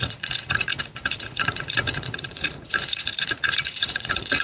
Sound effects > Natural elements and explosions
Sodacan fizz (EDITED)
Subject : A tall 33cl soda can, recorded pointing slightly down to the opening. An edited version with a fair bit of limiters and a denoise to make it more poppy. (Too much) Date YMD : 2025 July 23 In the Early morning. Location : France indoors. Sennheiser MKE600 P48, no filter. Weather : Processing : Trimmed and normalised in Audacity, limiters and a denoise to make it more poppy.